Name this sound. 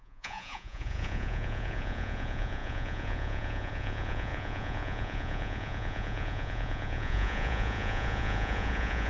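tractor engine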